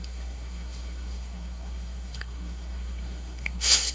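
Steady low electrical mains hum with a few faint clicks, and one short burst of noise, the loudest sound, about three and a half seconds in.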